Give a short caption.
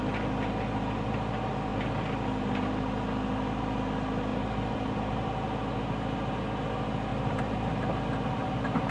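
JCB 3CX backhoe loader's diesel engine running steadily while it digs.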